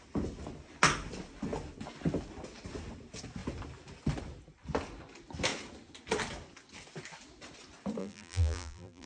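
Footsteps walking down a hallway with debris on the floor, heard as irregular faint clicks and knocks.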